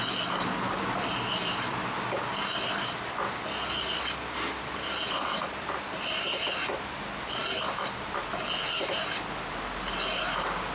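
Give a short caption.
Steel knife blade being hand-sharpened, drawn stroke by stroke along a sharpening bar.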